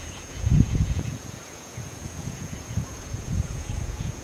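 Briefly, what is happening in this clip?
Tropical forest ambience: a steady high-pitched insect drone, with scattered short bird calls and a few low rumbling bumps.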